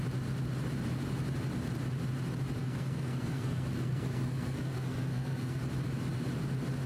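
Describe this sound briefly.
ATR 42-600 turboprop engines and propellers running at taxi power, heard from inside the cabin as a steady, even drone with a strong low hum.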